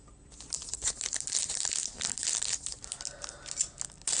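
Foil wrapper of an SP Authentic hockey card pack being torn open and crinkled by hand: a quick run of crackles after a short pause, with a sharp rip near the end.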